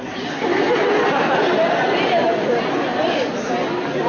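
Many people chattering at once in a large hall, a steady mix of overlapping voices with no single speaker.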